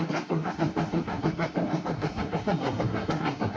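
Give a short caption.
0-4-0 saddle tank steam locomotive working under power up a gradient.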